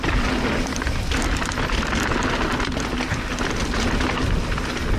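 Mountain bike riding down a loose dirt trail: tyres crunching over dirt and stones, with many small rattles and clicks from the bike. Wind rumbles on the microphone.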